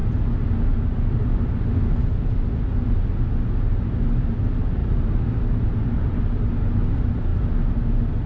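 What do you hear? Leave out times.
Steady low drone of tyre, road and engine noise inside a Suzuki Hustler's cabin while it cruises through a highway tunnel, with a faint even hum underneath.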